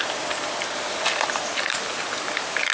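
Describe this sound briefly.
Cat crunching dry kibble: irregular, crisp crunches as it bites and chews the pellets.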